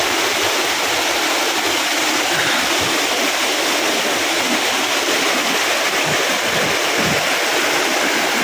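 Waterfall and the stream below it rushing over and between boulders: a steady, even rush of water.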